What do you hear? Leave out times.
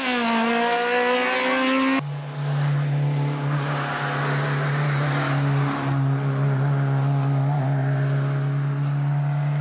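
Fiat 127 race cars' small four-cylinder engines driven hard, the note climbing with revs and dropping at each gear change, in a few clips cut together.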